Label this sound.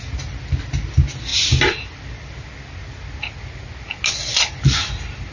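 correction tape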